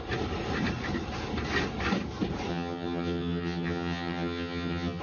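Sapporo City Tram M100-class streetcar running, heard from inside the car: a steady low rumble of wheels and running gear with short clacks and rattles every second or so.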